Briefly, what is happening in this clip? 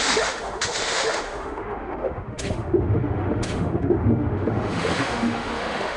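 Water bubbling and sloshing in a steady rush.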